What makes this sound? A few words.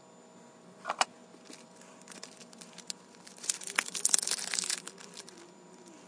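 handling noise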